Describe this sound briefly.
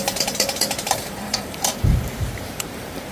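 Food frying and being stirred in an aluminium pot on a portable gas burner.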